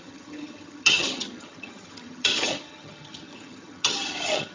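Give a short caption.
Metal spatula scraping around a metal wok as prawns and chicken in a thick sauce are stirred: about eleven separate strokes at an uneven pace.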